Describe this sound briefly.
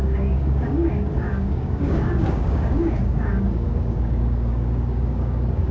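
An Alexander Dennis Enviro500 Euro 5 double-decker bus heard from its lower deck, with the diesel engine pulling the bus up to speed.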